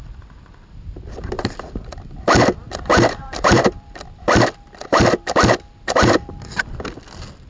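Footsteps crunching through snow at a walking pace: seven loud crunches about two-thirds of a second apart, starting about two seconds in, after softer rustling.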